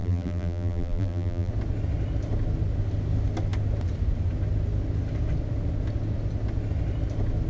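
1991 Tioga Class C motorhome driving slowly along a town street, heard from inside the cab: a steady low engine and road rumble with a few faint clicks.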